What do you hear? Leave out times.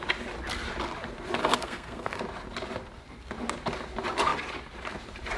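Young English bulldog puppies whining and grunting in short irregular calls, with scuffling and clicks as they clamber about in a fabric wagon.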